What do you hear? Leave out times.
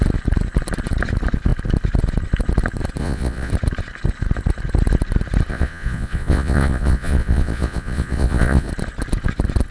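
Mountain bike rolling over a loose gravel lane, picked up by a camera mounted on the handlebar: the tyres crunch on the stones and the bike rattles continuously, over a low wind rumble.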